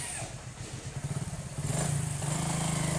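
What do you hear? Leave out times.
Hero Honda Super Splendor's single-cylinder engine running steadily and swelling louder a few times. It has just had new gear pinions fitted in place of worn ones that caused a 'ghongo ghongo' noise in gear.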